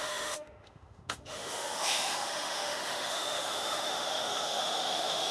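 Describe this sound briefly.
Pressure washer spraying snow foam through a foam cannon onto a car wheel.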